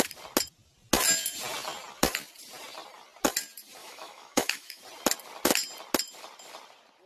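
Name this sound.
pistol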